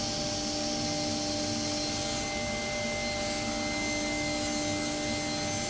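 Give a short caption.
A workshop machine's motor running steadily: a constant hum with an even hiss over it.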